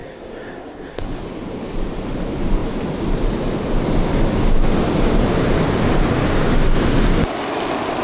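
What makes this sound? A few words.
wind, surf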